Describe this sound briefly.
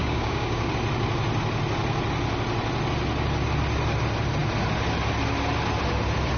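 Orion VII NG diesel city buses running with a steady low engine drone.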